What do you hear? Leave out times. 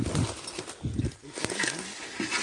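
A hunting dog working at an armadillo burrow in dry brush: irregular rustling, scrabbling and snuffling as it holds the cornered armadillo at bay.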